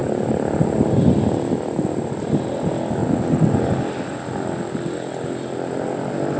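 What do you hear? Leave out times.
Single-engine propeller light airplane passing.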